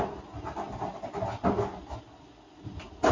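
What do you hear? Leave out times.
Rustling and knocking from someone moving about in a car's driver's seat.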